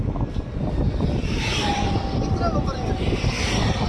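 Road traffic and wind heard from a moving vehicle: a steady low rumble of engine and wind on the microphone. A hissing rush swells up partway through, with a brief faint steady whine in the middle.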